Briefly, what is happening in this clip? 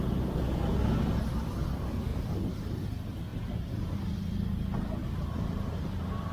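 Motorbike and car engines running in slow, congested street traffic, a steady low rumble.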